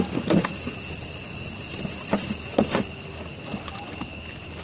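Crickets chirping steadily, with a few sharp clicks, the loudest about half a second and nearly three seconds in.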